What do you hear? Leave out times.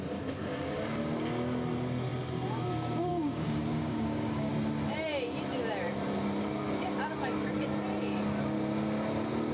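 Mud bog truck engine running hard at high revs as the truck drives through a mud pit, its pitch rising and falling with the throttle.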